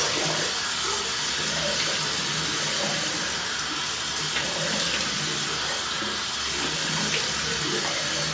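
Bathroom sink tap running steadily into the basin, shut off abruptly near the end.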